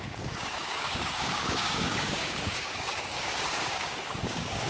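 Small waves washing in on a sandy shore, swelling about a second in and then easing off, with wind buffeting the microphone.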